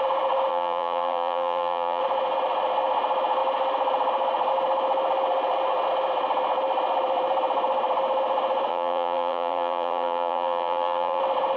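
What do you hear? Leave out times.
Sony ICF-SW7600G receiver's loudspeaker playing an unidentified signal on 1260 kHz medium wave, tuned in upper-sideband mode: a steady tone over a dense buzzing hiss, with fainter high whistles.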